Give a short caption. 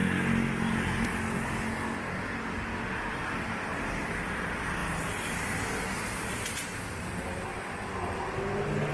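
Road traffic on a city street.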